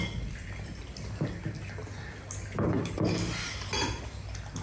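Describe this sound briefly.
Metal spoons clinking and scraping against bowls as children eat, in irregular knocks.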